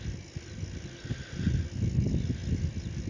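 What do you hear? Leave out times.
Bicycle ride on an asphalt lane.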